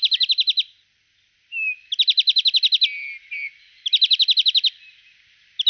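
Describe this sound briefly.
Small finches at a feeder calling and singing.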